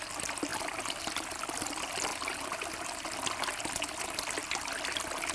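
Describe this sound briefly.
Small bubbler jet in a stone urn fountain, its water falling back into the shallow bowl: a steady trickling and splashing with many small droplet ticks.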